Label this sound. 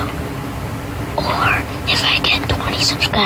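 whisper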